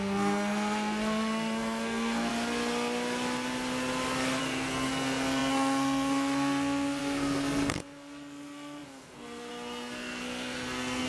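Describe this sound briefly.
Honda Civic EK9 race car's engine heard from inside the cabin at full throttle on track. The note climbs steadily in pitch.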